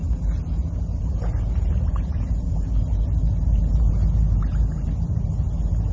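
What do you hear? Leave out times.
Steady low mechanical hum.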